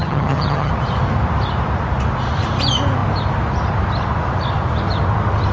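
Birds chirping: short high chirps repeat a couple of times a second over a steady low background rumble, with one louder, falling chirp about three seconds in.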